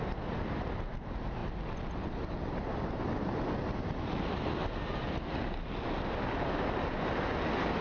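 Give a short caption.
Wind rushing over the camera's microphone from the airflow of a tandem paraglider in flight.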